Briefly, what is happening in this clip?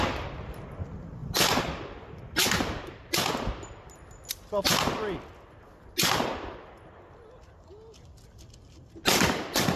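Glock G40 long-slide pistol firing 10mm rounds through a 6.75-inch KKM barrel: about eight single shots at irregular intervals, the last two in quick succession, each with an echoing tail.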